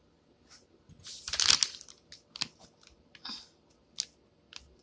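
Plastic food packaging crinkling and crackling as it is handled, in a few short bursts, the loudest about one and a half seconds in.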